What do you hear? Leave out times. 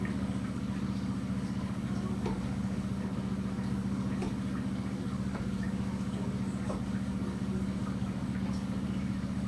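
A steady low hum, with a faint crackle of bhajias deep-frying in a pot of oil and a few light clicks over it.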